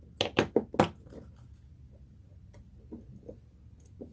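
Handling noises from wire crafting: a quick run of four sharp clicks and knocks about half a second in, then a few softer taps, as wire and tools are handled around a glass bottle.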